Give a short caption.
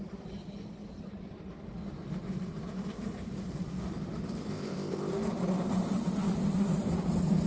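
Red DB S-Bahn electric multiple unit rolling past close by, a steady low rumble of wheels on rails and running gear.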